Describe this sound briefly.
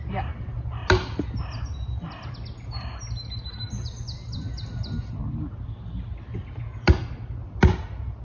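A heavy wooden log used as a beater striking the back of a billhook to cleave a piece of wood on a chopping block.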